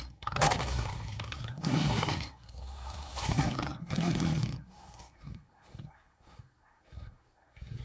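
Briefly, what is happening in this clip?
A lion roaring.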